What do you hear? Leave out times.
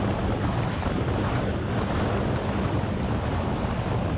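Strong wind buffeting the microphone of a GoPro 6 carried through the air on an FPV drone: a steady, loud rush, heaviest in the low end, with a faint steady low hum beneath it.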